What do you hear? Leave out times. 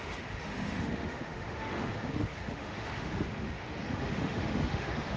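Jet airliner engines running.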